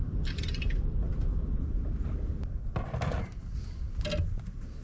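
Steady low wind rumble on the microphone, broken by a few brief splashy, scuffing noises as a hooked pike is brought alongside and landed by hand.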